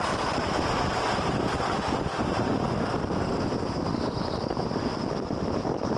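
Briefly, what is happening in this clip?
Road vehicle driving along a mountain road, heard from inside with the window open.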